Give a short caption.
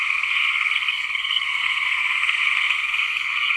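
Frogs calling in a dense, steady night chorus, many voices overlapping into one continuous high-pitched mass with a lower layer of calls beneath it.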